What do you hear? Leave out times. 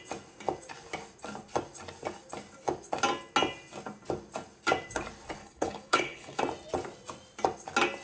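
A wooden spatula stirring raw rice as it dry-roasts in a stainless steel pan, with no oil.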